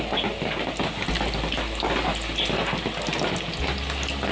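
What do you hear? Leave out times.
Maida-dough pieces deep-frying in hot oil in a wide kadai: a dense, steady crackling sizzle, while a perforated ladle stirs and turns them in the oil.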